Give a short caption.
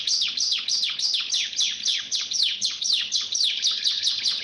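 Domestic canary singing a long, fast rolling trill of rapidly repeated high notes.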